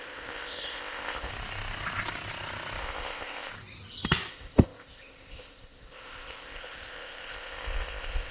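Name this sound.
dart blaster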